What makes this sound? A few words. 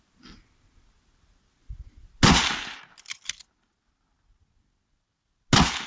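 rifle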